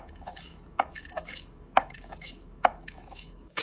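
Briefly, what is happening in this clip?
A series of sharp taps and clicks as rolled oats are spooned into the plastic bowl of a mini food chopper.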